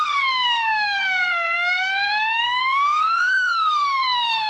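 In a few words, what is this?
ambulance siren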